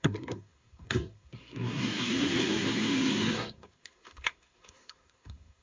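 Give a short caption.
Corded DeWalt drill driving screws through a metal wall-mount bracket into drywall anchors.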